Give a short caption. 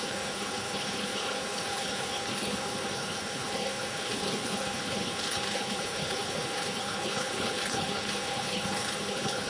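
Film projector running, a steady mechanical whir with a constant hum and hiss.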